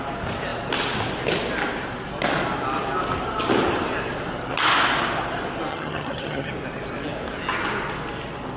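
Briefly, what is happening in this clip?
Shuttlecock kicked back and forth in a rally: sharp short taps and thuds of feet striking the shuttlecock and landing on the court floor, echoing in a large sports hall, over background voices.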